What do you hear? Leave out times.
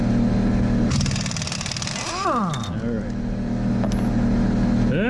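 Air impact wrench hammering a wheel's lug nut loose with a steady buzz.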